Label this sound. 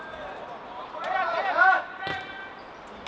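football game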